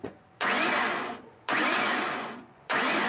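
Ford 4.9-litre inline-six cranked over by its starter in three short bursts of about a second each, without catching. The newly fitted timing gears turn with the cover off, as a check that the engine spins freely after the timing gear replacement.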